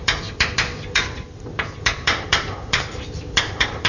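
Chalk writing on a blackboard: an irregular run of sharp taps and short strokes as letters go up, about three or four a second.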